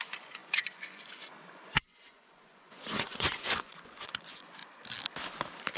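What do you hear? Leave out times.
Short sharp clicks and scrapes of Tubbs snowshoes' Boa bindings being fastened by gloved hands.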